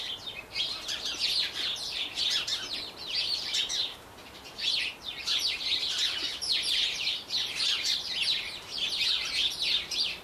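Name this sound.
songbird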